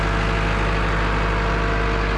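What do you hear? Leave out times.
International Hydro tractor's diesel engine running steadily, with a deep, even hum and no change in speed.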